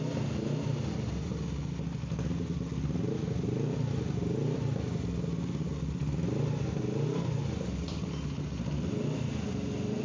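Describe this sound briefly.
Suzuki GS500F's parallel-twin engine running through a Chinese Akrapovic-replica universal slip-on muffler with its dB-killer baffle removed, revved up and down repeatedly. The owner likes the sound better this way.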